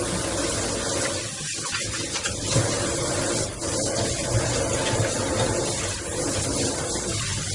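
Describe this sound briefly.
Kitchen faucet running a steady stream into a stainless-steel sink, the water splashing over hands scrubbing and rinsing beef tripe, with a couple of light knocks in the sink.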